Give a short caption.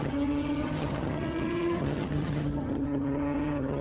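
Sportbike engine running hard at highway speed with heavy wind noise on the helmet microphone.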